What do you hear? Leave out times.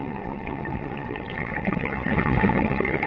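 Scuba diver's breathing through a regulator underwater: a hissing inhale alternating with long gurgling rushes of exhaled bubbles, in several slow breaths separated by brief pauses.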